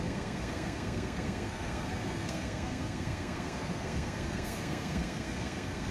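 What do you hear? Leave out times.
Steady interior noise of a commuter train running at speed, heard from inside a passenger coach: an even, low rumble of wheels on the track with a constant hiss.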